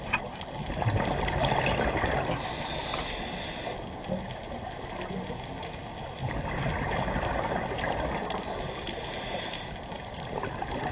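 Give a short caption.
Scuba diver's regulator breathing, heard underwater.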